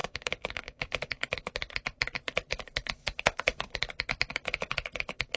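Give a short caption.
Fast, continuous typing on a GMK87 tenkeyless mechanical keyboard with stock Leobog Graywood V4 linear switches and Cherry-profile PBT keycaps, a pretty thocky sound with little spring ping.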